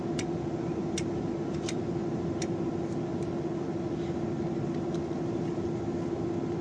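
Cabin drone of a Boeing 737-300 with its CFM56 jet engines idling while the airliner stands still: a steady rushing hum with one strong steady tone. A run of sharp ticks comes about every three-quarters of a second in the first half.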